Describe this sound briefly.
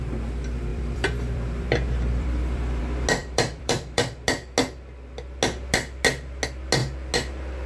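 Hammer tapping a metal pressure-cooker lid seated over a pin in a bench vise, knocking it into line so its central pin hole is aligned. A few light taps come first.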